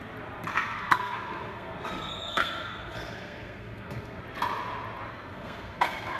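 Pickleball paddles hitting the hollow plastic ball in a rally: about six sharp, ringing pops at an uneven pace, echoing in a large hall. A brief high squeak about two seconds in.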